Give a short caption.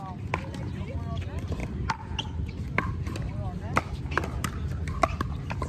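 Sharp pops of pickleball paddles striking a plastic ball, irregularly spaced, with faint voices underneath.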